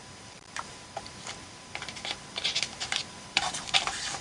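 Paper rustling and rubbing as hands press and smooth cut-out paper pieces onto a collage journal page. It is faint at first, then a run of short scratchy rustles from about two seconds in.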